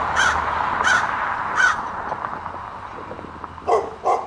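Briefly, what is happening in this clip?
A bird calling.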